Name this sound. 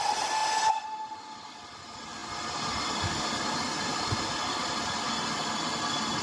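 steam locomotive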